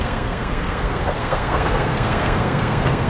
坂里村, Beigan Township - Chicken sounds
Chicken sounds
Zoom H6+Rode NT4
馬祖列島 (Lienchiang), 福建省, Mainland - Taiwan Border, 15 October 2014